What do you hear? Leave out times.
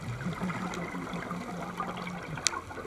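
Underwater ambience through a camera housing.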